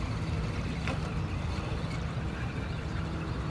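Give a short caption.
Axial Honcho RC scale truck driving through shallow water.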